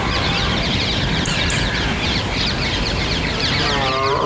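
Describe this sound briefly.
Outdoor bird chorus.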